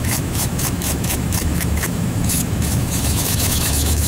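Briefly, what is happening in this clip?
Small brush scrubbing the metal shield plate of an iPhone 6 display assembly.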